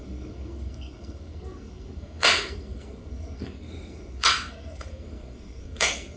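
Sharp plastic clicks as a payment chip is pushed out of its plastic bank card: four clicks, about two seconds apart at first, the last two close together near the end.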